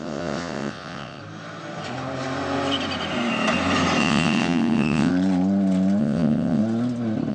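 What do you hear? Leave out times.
Ford Fiesta rally car engine at full stage pace, its pitch climbing and dropping again and again through gear changes and lifts for corners as the car approaches and passes.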